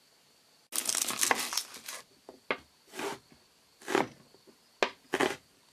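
A kitchen knife slicing through a raw onion on a wooden chopping board, starting about a second in: a dense crackling run of cuts, then a series of separate crisp cuts, each a short crunch.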